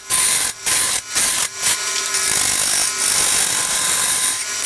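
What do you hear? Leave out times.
Parting tool cutting a tenon into a honey locust burl bowl blank spinning on a wood lathe: a high, scraping hiss of the cut that starts and stops and breaks off abruptly several times, over a faint steady hum of the lathe.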